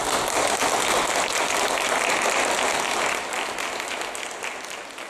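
Audience applauding, rising quickly at the start, then fading over the last couple of seconds before stopping abruptly at the very end.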